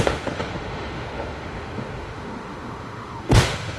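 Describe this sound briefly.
Aerial firework shells bursting.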